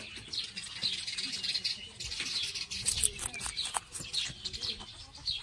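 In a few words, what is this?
bird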